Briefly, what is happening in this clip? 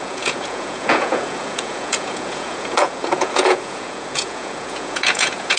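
Plastic clicks and knocks of a game controller being reassembled by hand, its shell pieces pressed together and a precision screwdriver working at its screws. The taps come irregularly.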